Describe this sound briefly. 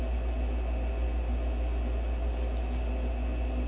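Steady low mechanical hum of room background noise, with a few faint crinkles of a plastic bag as a graded comic slab in it is handled.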